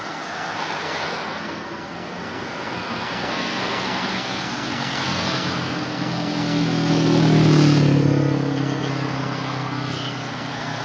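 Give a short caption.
Road traffic: a steady wash of passing vehicles.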